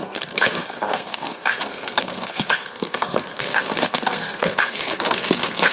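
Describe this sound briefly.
Clear plastic shrink-wrap being torn and crinkled off a DVD case, a dense run of irregular crackles.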